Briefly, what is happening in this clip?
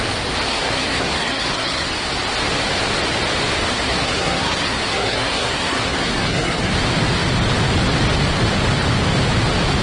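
Steady rush of wind over the camera microphone on a motorcycle moving at road speed, with deeper rumbling swells coming and going; no engine note stands out.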